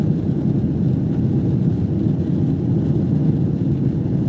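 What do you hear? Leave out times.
Steady low engine and airflow noise of an Airbus A330 heard inside the passenger cabin during the climb after takeoff.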